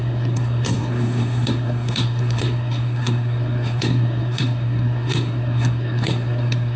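Irregular light metal clicks and taps, about ten of them, as a screw and a small aluminium bracket are handled on a 3D printer's hotend carriage, over a steady low hum.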